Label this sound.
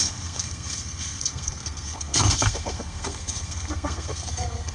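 rooster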